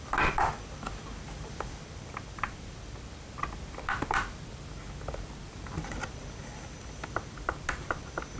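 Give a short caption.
Hex driver tightening small screws in a 3D printer's acrylic frame: irregular light clicks, taps and scrapes of the tool and the parts being handled, with a few sharper knocks.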